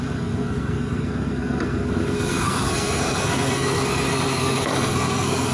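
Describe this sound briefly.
2003 Ford Mustang's engine idling steadily.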